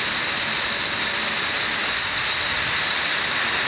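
Steady hiss of steam jetting from hoses rigged along a tanker's sides, with a faint thin whistle held under it.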